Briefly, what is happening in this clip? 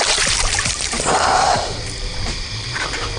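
A flathead catfish being pulled alongside and landed in a kayak.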